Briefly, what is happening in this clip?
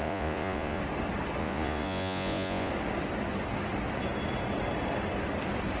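Steady loud industrial rumble and noise.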